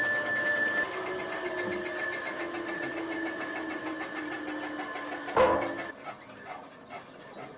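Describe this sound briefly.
Fur-ironing machine with a heated grooved roller running with a steady whine that sinks lower in pitch.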